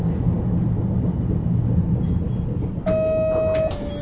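Nagasaki Electric Tramway Series 202 streetcar, a 1950 Nippon Sharyo car with Mitsubishi resistor control, heard from on board: a steady low rumble of the car on the rails. About two and a half seconds in, a loud steady beep sounds for under a second, then goes on a little lower in pitch with a hiss over it.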